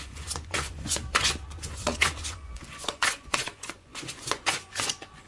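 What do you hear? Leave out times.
A tarot deck being shuffled by hand.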